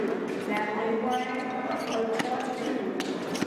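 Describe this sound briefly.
Voices calling out in a large echoing hall.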